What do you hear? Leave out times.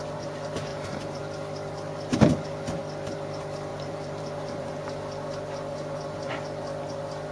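A steady low mechanical hum made of several held tones.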